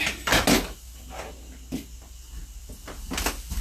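Handling noises: two sharp knocks about half a second in, then a few softer clicks near the end, while a hair dryer's plug is being plugged in. The dryer itself is not yet running.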